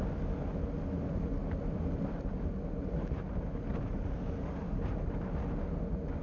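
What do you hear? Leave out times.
Steady, loud wind rushing over the microphone during a fast downhill ride.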